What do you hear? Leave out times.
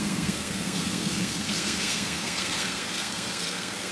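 Heavy rain pouring on a city street in a severe storm, a steady hiss.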